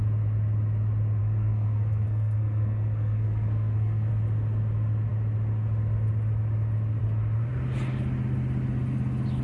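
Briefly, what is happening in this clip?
Vehicle engine and exhaust droning steadily, heard from inside the cab while driving.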